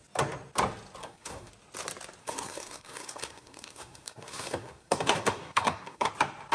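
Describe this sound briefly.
Fruit and eggs being set into a refrigerator's plastic crisper drawer and egg tray.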